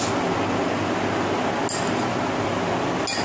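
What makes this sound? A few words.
kitchenware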